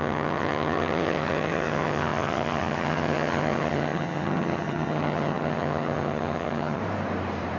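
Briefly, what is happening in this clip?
City bus at a stop.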